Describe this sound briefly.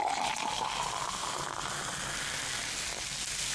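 A sugar-free drink being poured into a glass.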